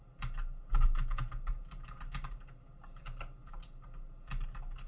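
Computer keyboard keys pressed in quick, irregular succession, navigating a text-mode installer menu; the clicks are loudest about a second in.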